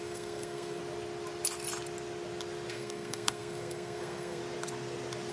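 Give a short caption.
Light metallic clicks and taps of small repair tools on the metal connector shield and screws inside an opened iPhone 11 Pro Max.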